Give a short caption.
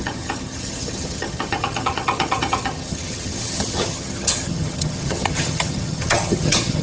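Rubber impeller being worked out of and back into the housing of a water jetting machine's impeller pump.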